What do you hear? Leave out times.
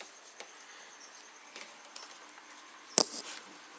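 Light rustling and small clicks of a wiring harness being handled and tucked into place in a car.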